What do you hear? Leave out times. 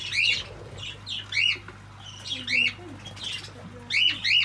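Small pet birds in an aviary calling.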